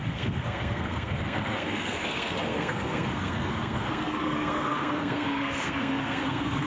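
Road traffic of cars and trucks going by a moving bicycle, mixed with a heavy rumble of wind on the microphone. A steady engine drone joins about four and a half seconds in.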